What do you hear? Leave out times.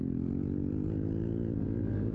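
Honda CRF110 dirt bike's small single-cylinder four-stroke engine, heard close from onboard, revving up and down as it is ridden hard around a dirt track.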